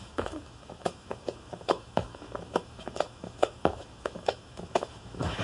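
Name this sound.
slime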